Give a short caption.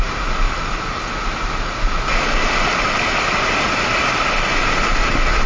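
River rapids.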